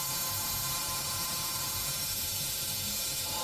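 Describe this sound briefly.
AC TIG welding arc on aluminum, set to 180 Hz AC frequency, buzzing steadily as a bead is run along an outside corner joint. The aluminum is unprepped and rain-soaked, yet the arc holds steady.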